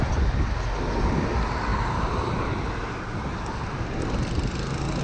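Wind buffeting an action camera's microphone while riding a road bike through town traffic, a dense, gusting rumble with road and traffic noise beneath it. A steady low hum joins near the end.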